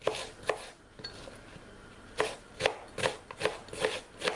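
Kitchen knife slicing a peeled onion on a plastic cutting board: two cuts, a pause, then a steady run of six cuts, about two or three a second.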